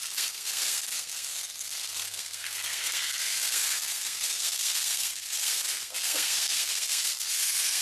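Crinkling and rustling of a Volcano vaporizer's clear plastic balloon bag as it is squeezed and drawn on through its mouthpiece: a dense crackling hiss that grows louder toward the end.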